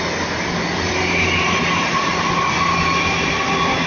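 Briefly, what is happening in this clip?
Red double-deck regional passenger train rolling past at a steady speed.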